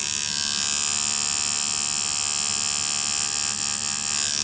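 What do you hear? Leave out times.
Coil tattoo machine buzzing steadily as it works ink into skin.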